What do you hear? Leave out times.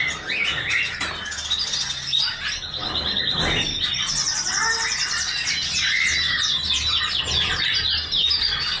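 Alexandrine parakeet calling.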